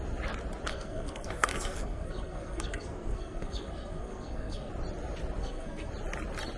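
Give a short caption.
Dogs chewing jerky and sniffing at the concrete, heard as faint scattered clicks and snuffles over a low steady rumble.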